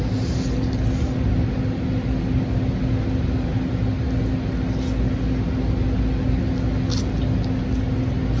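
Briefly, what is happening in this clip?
Steady low hum with a constant tone, with a few faint clicks of chewing as a chicken wing is eaten.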